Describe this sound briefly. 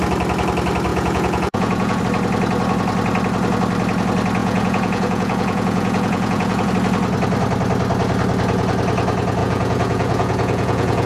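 Engine of a wooden river boat running steadily, its even hum shifting in pitch a few times.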